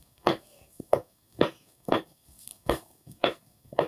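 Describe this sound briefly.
Bubbles of a large round rainbow silicone pop-it fidget toy pressed in one at a time with a finger.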